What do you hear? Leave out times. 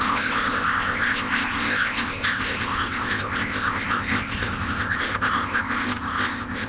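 A large flock of domestic ducks, mostly white Pekins, with geese among them, quacking and honking all at once in a loud, dense, unbroken chorus.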